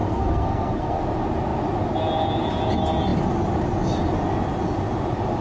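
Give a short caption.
Yurikamome rubber-tyred automated train running, heard from inside the car: a steady rumble throughout.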